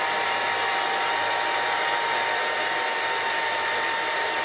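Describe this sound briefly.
Steady, unchanging rushing noise with a faint whine running through it, like a hair dryer or fan motor: a continuous white-noise track for sleep and relaxation.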